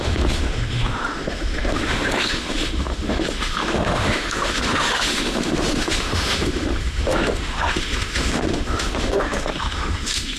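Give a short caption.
Pond water splashing, sloshing and trickling in an irregular run of small splashes as leaves and sticks are cleared out of a fish pond.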